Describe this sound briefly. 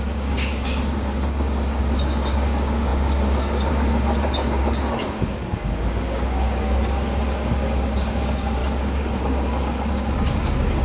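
Heavy diesel earthmoving machinery running steadily.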